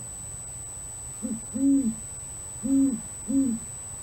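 Male great horned owl giving courtship hoots: four deep hoots in its typical rhythm, a short one, a longer one, then two more, starting about one and a half seconds in.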